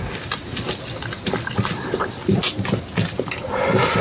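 Close-up eating sounds: chewing and lip smacks mixed with scattered clicks of fingers working rice on a plate. A short pitched vocal sound comes near the end.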